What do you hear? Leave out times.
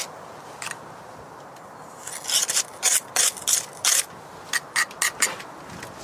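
Repeated short scrapes of a steel pointing tool drawing mortar off a trowel and pressing it into brick joints.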